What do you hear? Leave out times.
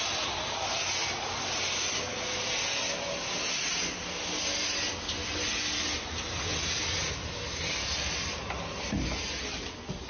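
Rubbing, scraping handling noise of a phone's microphone carried while walking.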